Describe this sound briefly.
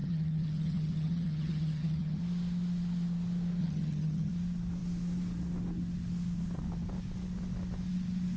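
Jet ski engine running steadily at speed.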